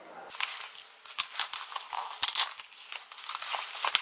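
Plastic bubble wrap crinkling and tearing as it is pulled open by hand. A quick run of crackles starts about half a second in and is loudest a little past the middle.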